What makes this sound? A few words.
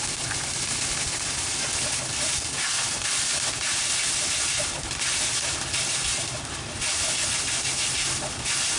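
frying food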